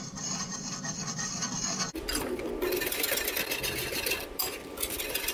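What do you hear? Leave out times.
Wire whisk stirring dry flour and cocoa powder in a glass bowl: a soft, steady scratchy rubbing.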